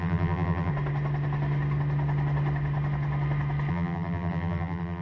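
Bell 47 G2 helicopter running steadily, its piston engine and rotor making a continuous low hum with a fast, even pulsing. The sound fades out at the very end.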